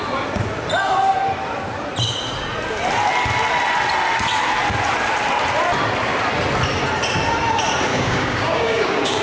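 Basketball being dribbled on a hardwood gym floor, a run of repeated low thuds, with voices calling out in a large echoing gym.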